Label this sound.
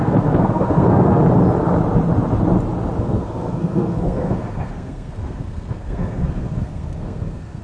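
thunderstorm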